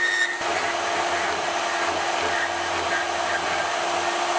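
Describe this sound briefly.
Milwaukee portable band saw cutting through a flat steel bar.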